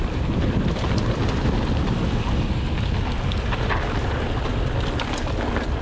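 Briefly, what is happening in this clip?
Wind buffeting the microphone of a camera carried on a moving bicycle, a steady low rushing.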